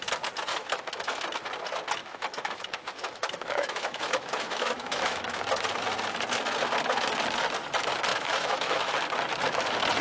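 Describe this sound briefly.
Heavy thunderstorm rain hitting the car's windshield and roof, heard from inside the cabin as many sharp drop ticks over a hiss.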